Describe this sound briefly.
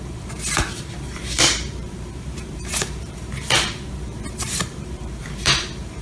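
Yu-Gi-Oh trading cards being flipped through one by one, each card slid off the front of the stack and onto the back with a short, faint swish-snap.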